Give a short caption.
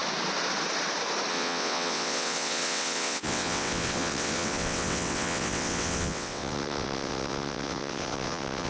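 Whitewater rushing and splashing around a packraft, heard close up from the boat, with water and wind buffeting the microphone. The sound is a steady, dense noise.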